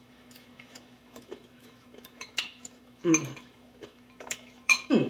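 Eating noises at a meal: scattered sharp clicks and clinks of utensils against a dish or food container. Two short vocal sounds come about three seconds in and near the end, over a faint steady hum.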